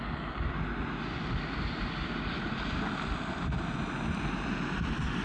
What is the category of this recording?
Soundscapes > Urban